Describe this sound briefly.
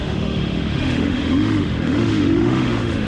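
Sherco dirt bike engine revving under riding, its pitch climbing and dropping again and again as the throttle is opened and closed through the gears.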